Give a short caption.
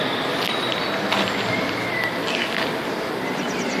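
Outdoor ambience: birds chirping now and then over a steady hiss.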